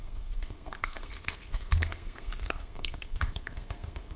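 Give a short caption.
Close-miked handling sounds: scattered soft clicks, taps and crackles of fingers on a small plastic spray bottle.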